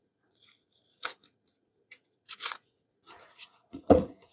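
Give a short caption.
Papery onion skin tearing as an onion is peeled.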